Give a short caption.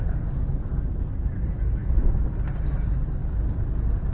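Fishing boat's engine running steadily with a low rumble.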